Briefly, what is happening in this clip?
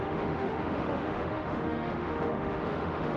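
Motorcycle riding along a road: engine running with the rush of wind and tyres, a steady, even noise.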